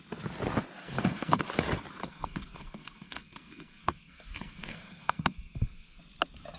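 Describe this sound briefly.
Water poured from a plastic water container into a camping kettle, with clicks and knocks of the lid and container being handled.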